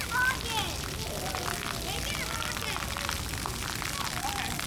Pedestrian Mall Fountain, Iowa City
water, fountain, children, laughter